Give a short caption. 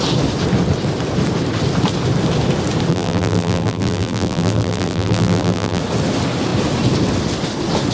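Reading 2102, a 4-8-4 steam locomotive, working with its train: a steady, dense rumbling roar of exhaust and running noise with no separate beats.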